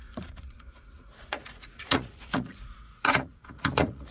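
Hand ratchet and socket working a taillight retaining nut, an irregular series of sharp clicks and knocks, strongest about two seconds in and again between three and four seconds.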